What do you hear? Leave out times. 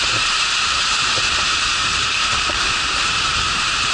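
A wheelchair rolling along a concrete station platform: a steady rushing hiss with an uneven low rumble and small knocks from the wheels.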